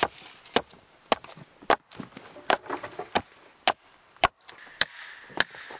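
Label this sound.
axe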